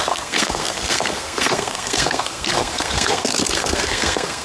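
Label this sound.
footsteps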